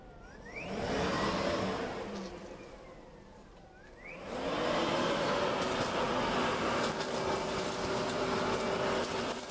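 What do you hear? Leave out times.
Makita DUB363 cordless blower-vacuum running in vacuum mode: its fan spins up and winds down briefly.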